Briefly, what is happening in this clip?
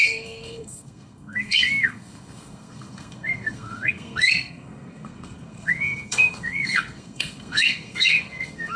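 Cockatiel whistling a series of short notes that slide up and down, with sharp clicks in between.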